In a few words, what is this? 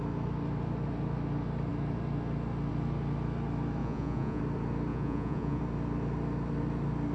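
machine hum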